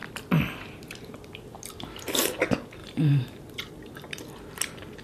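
Close-miked eating sounds of soft fufu dipped in egusi soup: a few separate wet mouth noises and chewing, the clearest about half a second, two and a half and three seconds in.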